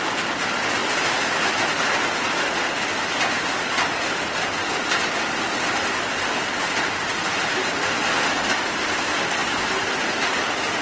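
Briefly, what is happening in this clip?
Heavy rain falling steadily: a dense, even hiss of drops with occasional single drops ticking close by.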